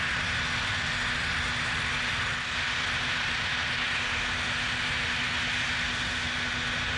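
Jet engines of an Antonov An-124-100 running steadily: a constant loud rushing noise with a steady low hum and a faint high whine over it.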